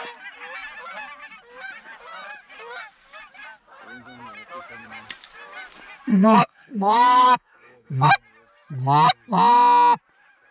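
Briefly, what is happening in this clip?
A flock of geese honking: many overlapping calls from birds at a distance, with no break.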